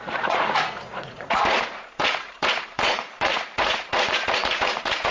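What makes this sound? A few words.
pistol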